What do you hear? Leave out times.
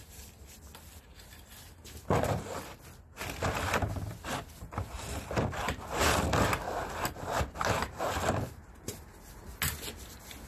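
A stain applicator rubbing across wooden deck boards, stroke after stroke, as stain is worked into the porch decking.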